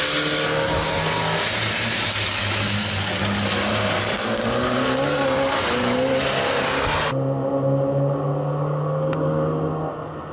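Fiat Punto rally car's engine revving hard and changing pitch through the gears as it drives a wet tarmac course, passing close with a loud hiss over the engine. About seven seconds in, the hiss cuts off suddenly and a quieter, more distant engine note carries on.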